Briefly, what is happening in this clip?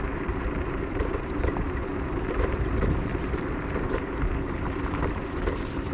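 Techlife X7S electric scooter ridden along a forest track: steady tyre and wind noise with a faint steady motor hum, and occasional knocks and rattles over bumps.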